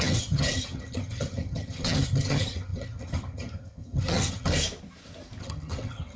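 Punches landing on a freestanding punching ball mounted on a pole stand, in three quick flurries about two seconds apart. Each flurry is a pair of hard thuds, with lighter knocks and rattling from the stand between them.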